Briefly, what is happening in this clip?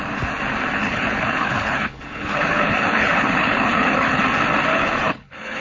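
Medium-wave static hissing from the Eton Field BT Grundig Edition radio's speaker as it is tuned between AM stations.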